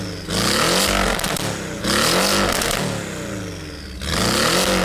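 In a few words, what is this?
car exhaust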